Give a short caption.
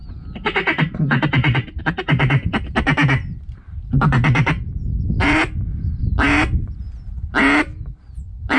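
Mallard-hen quacking, loud and close: a quick run of about five quacks.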